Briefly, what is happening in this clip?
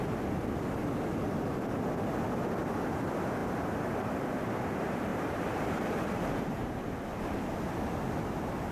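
Strong ocean surf breaking and washing up a sandy beach: a steady, dense rush of waves.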